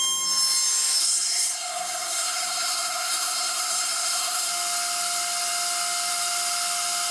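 Atlas Copco ZR 250 oil-free rotary screw air compressor running, switching from unloaded to loaded. About half a second in, the steady whine breaks up with a short rush of air. It then runs on with a new steady whine as outlet pressure builds.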